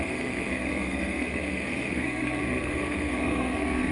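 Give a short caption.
Christen Eagle biplane's piston engine and propeller running at power through aerobatic manoeuvres.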